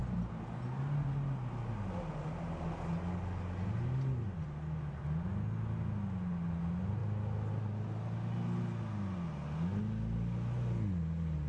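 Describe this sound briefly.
Lamborghini Aventador LP700-4's V12, fitted with an aftermarket Innotech exhaust, idling.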